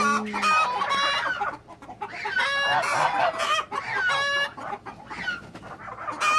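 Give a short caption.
A flock of domestic geese honking and calling over and over, many calls overlapping, some short and some drawn out.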